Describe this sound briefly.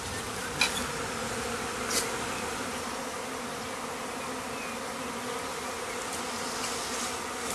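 A honeybee swarm clustered on a tree branch, buzzing in a steady hum of many bees.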